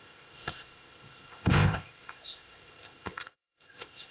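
A single heavy thunk just under two seconds in, then a few light clicks and taps of things being handled.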